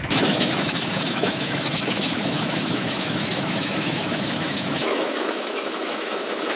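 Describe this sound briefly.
Cured body filler on a car roof being sanded by hand with a sanding block.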